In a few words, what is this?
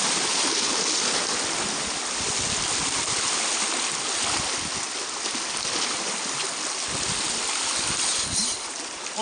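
waves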